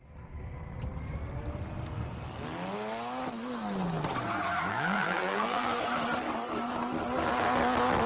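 Ford Fiesta rally car's engine revving hard, its pitch dropping and then climbing again, then held high and steady while the tyres squeal and skid through a continuous donut. It grows louder toward the end.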